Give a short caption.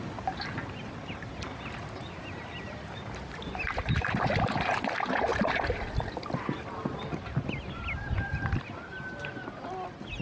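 Ducklings peeping while they paddle and dabble in a shallow metal bowl of water.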